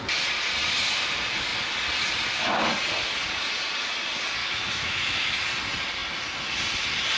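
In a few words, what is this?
steam locomotive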